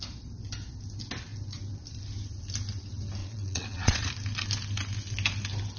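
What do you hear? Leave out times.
Egg-soaked bread frying in a pan, crackling and sizzling, with a few spoon clicks against the pan.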